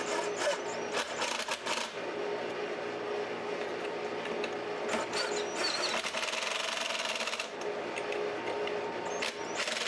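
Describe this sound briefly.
A DeWalt cordless drill run in several bursts, driving screws on a cut-off saw's housing.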